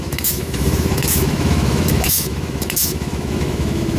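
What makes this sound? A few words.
pruning shears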